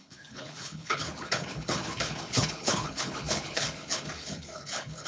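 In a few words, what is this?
hand shave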